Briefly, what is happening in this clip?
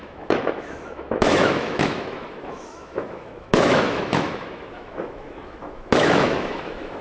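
Pangu 'Brazilian Box' consumer fireworks cake firing its aerial shots in a continuous chained sequence.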